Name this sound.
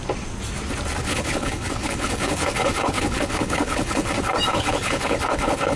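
sanding block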